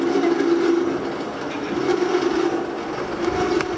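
Electric drive of a 3-ton pillar jib crane running as the boom slews, a steady hum over a rough mechanical noise, with a sharp click near the end.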